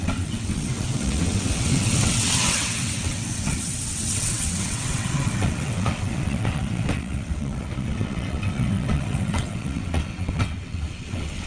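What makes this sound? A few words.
steam locomotive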